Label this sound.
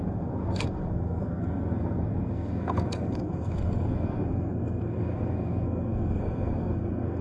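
boat motor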